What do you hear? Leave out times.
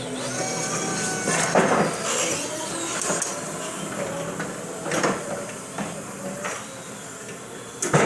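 Crown stand-up electric reach truck at work.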